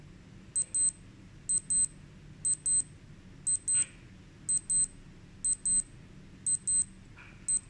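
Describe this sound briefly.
Casio G-Shock G-MS watch alarm beeping from its piezo buzzer.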